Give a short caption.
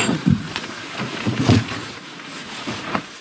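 Rustling of tent fabric and handling noise, with scattered knocks and thumps.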